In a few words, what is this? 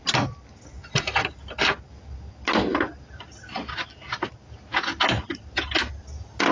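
ratchet wrench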